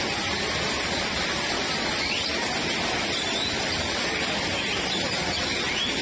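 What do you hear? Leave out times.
Bird-park ambience.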